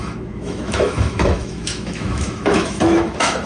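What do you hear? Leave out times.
Rummaging in a low kitchen cabinet: a string of sharp knocks and clatters as things are moved about and the cabinet is handled.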